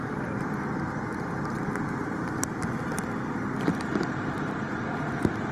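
A steady engine running, with a few short sharp clicks over it.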